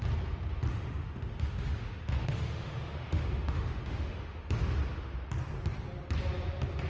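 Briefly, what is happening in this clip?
Basketballs being dribbled on a hardwood gym floor: a steady run of bounce thuds, often from more than one ball at once, echoing around a large hall.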